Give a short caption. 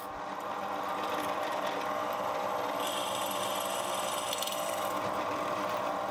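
Angle grinder running on a steel sword blank.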